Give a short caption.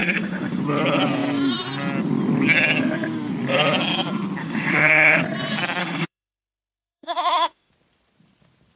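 Bleating animals.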